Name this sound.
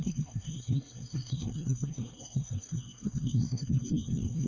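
insects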